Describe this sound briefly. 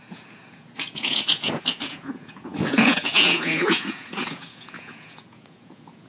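Two small dogs, a Chihuahua and a rat terrier, play-fighting and growling.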